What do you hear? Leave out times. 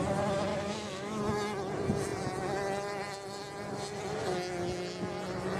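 Dirt bike engines revving on a beach race course, a buzzing note whose pitch keeps rising and falling with the throttle.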